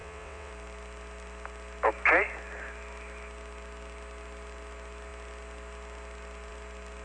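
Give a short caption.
Steady hum and hiss of the Apollo lunar radio link between transmissions.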